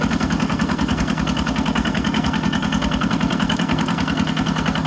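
Engine of a water pump running steadily with an even, rapid pulse while it pumps a pond dry.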